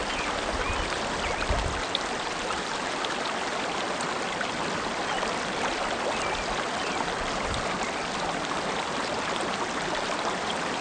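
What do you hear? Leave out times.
Steady rush of running water, like a small stream, with a few brief low rumbles scattered through it.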